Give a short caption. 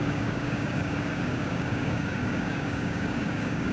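A steady mechanical hum: a constant low tone over an even hiss, unchanging throughout.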